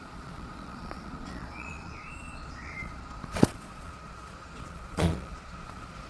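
Two sharp knocks about a second and a half apart, the first a hard click and the second duller, over a faint steady high hum.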